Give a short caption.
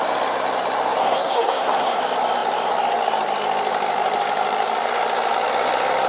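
Tractor diesel engine running steadily with a knocking clatter as the tractor drives on steel cage wheels through a flooded paddy field.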